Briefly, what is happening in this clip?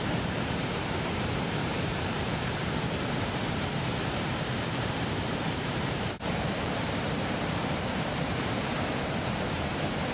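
River rapids and a weir waterfall rushing, a steady loud roar of water.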